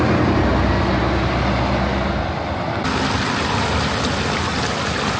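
An engine idling with a steady low hum that fades out about two and a half seconds in, when a steady hiss rises over the street noise.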